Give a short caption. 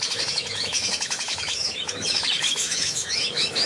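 A flock of caged budgerigars chattering continuously, a dense mix of many high warbling and chirping calls overlapping without a break.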